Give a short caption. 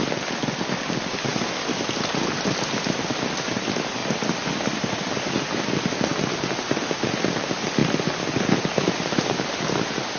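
Steady rain falling on a wet village road, with dense drops tapping on an umbrella held overhead.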